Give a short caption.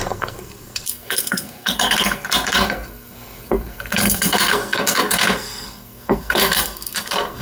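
Adjustable pliers clicking and clinking against a hex nut, washers and bolt as the nut on a wheel axle bolt is tightened.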